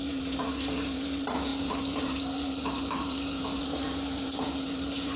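Finely chopped ginger and garlic sizzling faintly in a little hot oil in a nonstick kadai, sautéed to cook off their raw smell. A wooden spatula stirs them, scraping and tapping the pan in light, irregular knocks; the loudest knock comes about one and a half seconds in.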